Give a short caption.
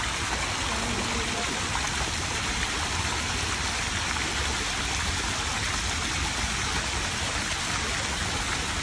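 Several fountain jets spraying up and splashing back into a shallow pool.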